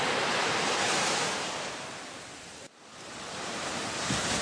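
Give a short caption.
Ocean surf breaking and washing up a sandy beach, rising and easing in long swells.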